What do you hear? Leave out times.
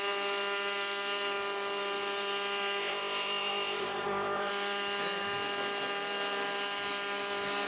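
Multirotor drone propellers humming in a steady, even-pitched drone as it flies overhead.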